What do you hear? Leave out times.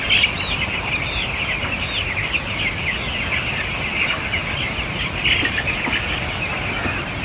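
A large flock of young broiler chicks peeping: a dense, continuous chorus of short, high chirps.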